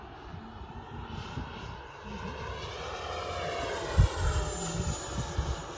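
FMS BAE Hawk 80 mm electric ducted-fan model jet flying past. Its fan whine swells as it comes close and then drops in pitch as it goes away, over a rumble with a low thump about two-thirds of the way through.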